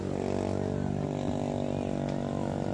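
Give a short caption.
Several motorcycle engines running and revving together, with a few faint pops from distant fireworks.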